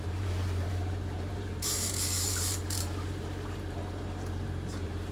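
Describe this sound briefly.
Fishing reel being wound in on a bent rod, its gears rattling finely over a steady low hum.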